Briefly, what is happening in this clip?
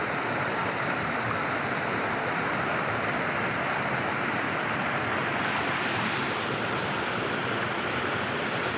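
Stream water rushing and cascading over rocks and boulders, a steady, unbroken rush.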